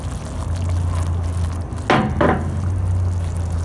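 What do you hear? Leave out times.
A spoon stirring a simmering chicken curry in a pan, knocking and scraping against the pan now and then.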